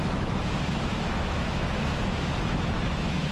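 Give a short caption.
Saen Saep canal passenger boat underway: its diesel engine runs steadily with a low hum, under the loud rush of water and wind on the microphone.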